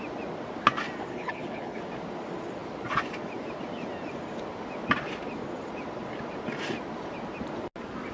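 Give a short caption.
Spatula scraping fried rice in a large wok.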